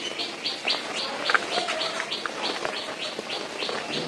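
Dry cement powder and small lumps crumbling and sifting through fingers into a plastic tub: a soft hiss with small gritty clicks. A bird chirps over it, a short high chirp repeating about four times a second.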